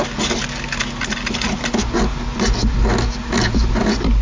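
Sandpaper rubbed by hand against a car's painted steel firewall in quick strokes, about four a second, scuffing the paint down to bare metal for a ground strap. A low rumble runs underneath for a couple of seconds in the middle.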